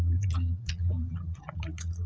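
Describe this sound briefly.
Close-miked chewing and wet mouth smacking of two people eating soft fried luchi and potato curry by hand: a low, uneven chewing sound in stretches with short breaks, dotted with many small clicks and smacks.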